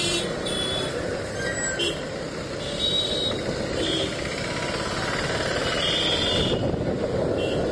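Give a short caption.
A motorcycle running through city traffic, its engine and the wind on the microphone making a steady rush.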